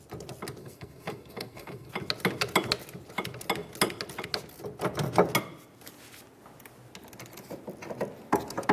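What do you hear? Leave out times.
Ratcheting wrench clicking in quick runs as the caliper bracket bolts on a rear brake are turned out, with metal clinks of tools and parts.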